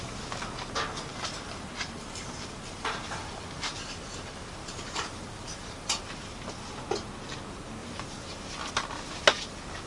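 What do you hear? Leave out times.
Light metallic clicks and clinks of an old railroad-style lantern being taken apart by hand on a perforated metal table, with its top, globe cage and fuel cap handled.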